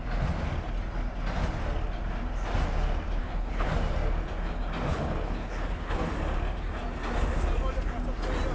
equipment used: M-Audio MicroTrack II
Pile driver's constant thundering rhythm at construction site at Boul. De Maisonneuve & Rue Metcalfe